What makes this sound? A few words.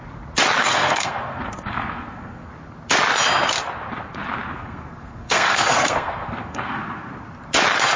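rifle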